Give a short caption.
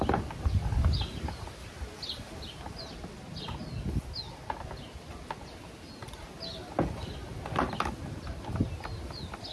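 A few sharp knocks and clicks of the hard plastic lip spoiler piece being pushed against the bumper as it is fitted.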